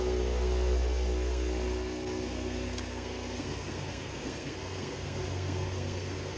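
Water rushing over a shallow, rocky creek riffle, heard close up, with a steady deep rumble under the splashing.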